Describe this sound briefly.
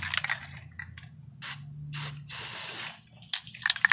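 Washcloth rubbing and wiping over a leather car seat.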